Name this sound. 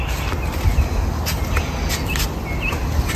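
birds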